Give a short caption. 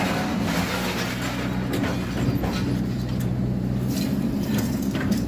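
Excavator diesel engine running steadily under hydraulic load while its shear attachment crunches, grinds and scrapes through scrap steel in several drawn-out spells.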